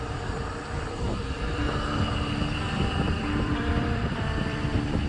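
Wind rushing over a chest-mounted action camera's microphone, with the tyre noise of a mountain bike rolling on a concrete road: a steady low rumble.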